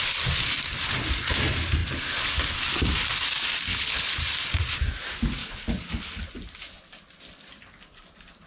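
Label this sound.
straw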